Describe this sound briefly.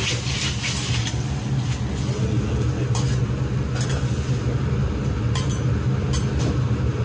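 Metal spatulas scraping and clacking on a steel teppan griddle as noodles are tossed and fried.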